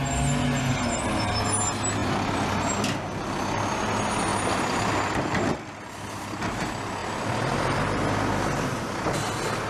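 Automated side-loader recycling truck pulling up to the curb, its diesel engine running with an air-brake hiss that cuts off suddenly about six seconds in. Its hydraulic arm then grips and lifts the recycling cart toward the hopper as the engine comes up again.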